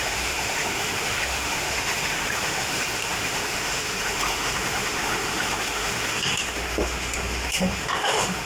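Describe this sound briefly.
A metal slotted ladle knocking and scraping against an aluminium pot as boiled chicken and turkey pieces are lifted, dripping, out of their broth and dropped into a pan of eggplant sauce. Short clinks come at irregular intervals over a steady hiss.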